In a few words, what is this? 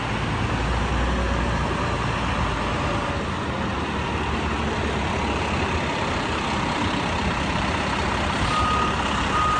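fire engine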